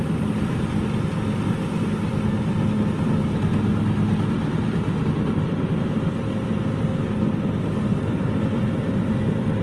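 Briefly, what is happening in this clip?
Kubota DC60 rice combine harvester's diesel engine running steadily under load as the machine cuts rice, a continuous engine drone with the threshing machinery.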